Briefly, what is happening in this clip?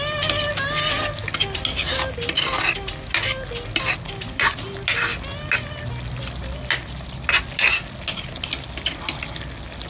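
Metal spatula stirring and clanking against a metal wok of chicken liver igado, over a steady simmering sizzle.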